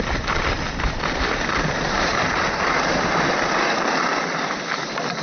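Skis hissing and scraping over packed snow as the skier glides and slows, with wind rumble on the camera's microphone that drops away about two-thirds through. A few sharp clicks near the end.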